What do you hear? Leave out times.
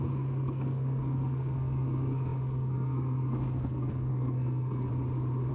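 Motorcycle engine running at a steady cruise with wind rush over the microphone.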